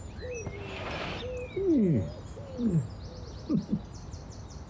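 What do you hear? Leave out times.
Evening garden ambience: small birds chirping and trilling high.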